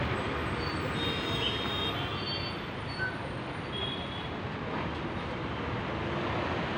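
Street traffic dominated by a bus engine running as the bus pulls away, a steady rumble. A few brief high-pitched tones sound a second or two in.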